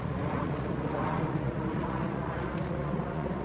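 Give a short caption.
Airplane flying overhead: a steady engine rumble that slowly fades away.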